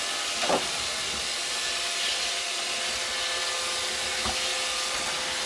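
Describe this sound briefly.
iRobot Create 2, a remanufactured Roomba, running as a robot vacuum: a steady whirring hum of its vacuum and brush motors that starts up abruptly, with a few light knocks along the way.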